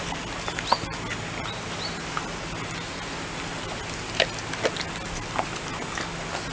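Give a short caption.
A Shiba Inu nibbling daikon leaves off a wooden deck, making scattered sharp clicks and taps.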